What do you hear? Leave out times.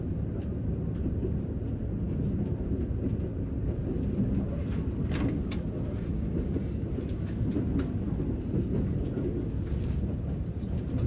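Cabin noise inside a KiHa 85 series diesel railcar running into the station: a steady low rumble of engine and wheels, with a few sharp clicks as the wheels cross rail joints and points.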